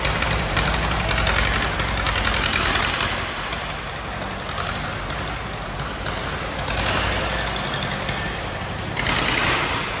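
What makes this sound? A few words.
tractor engine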